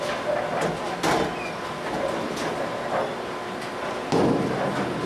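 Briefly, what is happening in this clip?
Bowling alley din: bowling balls rolling and pins clattering on the lanes, with three louder crashes and sharp knocks over a background of voices.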